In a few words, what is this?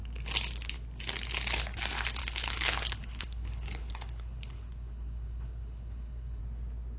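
plastic bag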